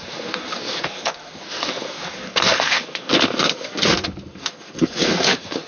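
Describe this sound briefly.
Irregular rustling, scraping and knocking from gear and clothing being handled and moved about, in uneven bursts with several louder ones.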